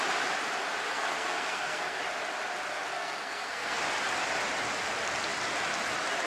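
Football stadium crowd noise from thousands of fans, a steady wash of sound that swells a little about three and a half seconds in as the home side attacks.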